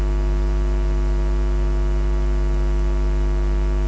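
Loud, steady electrical mains hum: a low buzz with a long row of overtones, unchanging throughout.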